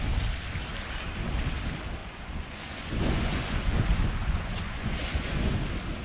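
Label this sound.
wind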